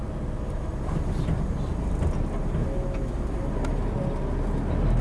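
Engine and road noise inside a moving vehicle: a steady low rumble that grows louder near the end.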